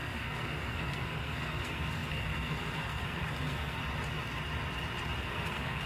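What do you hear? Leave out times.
HO scale model freight train running steadily on the layout track, a low rumble with a thin steady whine above it.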